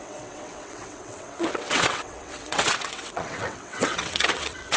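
Garbage bags full of trash thrown one after another onto a pile of broken scrap wood, landing with crunching and cracking of wood and debris. The first lands about two seconds in, and more follow about once a second.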